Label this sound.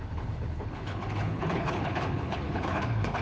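car interior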